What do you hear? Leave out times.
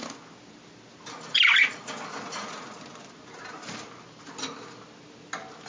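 Budgerigars calling.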